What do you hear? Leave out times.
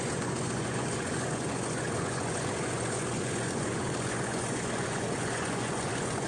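Class 37 diesel locomotive's English Electric V12 engine working hard, heard close from beside the cab.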